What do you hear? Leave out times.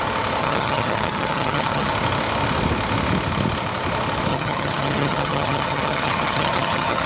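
Large diesel truck engine idling steadily, with a steady high whine over the low running noise.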